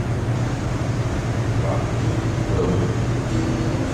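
Steady low hum and room noise, with faint murmured voices now and then.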